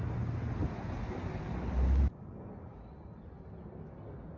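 Street traffic noise with a vehicle engine running close by, a steady low hum under a loud even hiss. About two seconds in it cuts off abruptly to a much quieter outdoor background.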